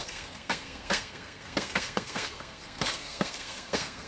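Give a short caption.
Freight train wagons rolling past close by, their wheels clacking over the rail joints in a steady run of sharp clicks over the rumble of the train.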